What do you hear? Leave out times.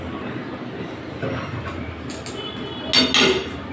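Metal cookware clanking and scraping: a steel bowl used as a lid on a metal kadai, and a flat steel spatula stirring the curry.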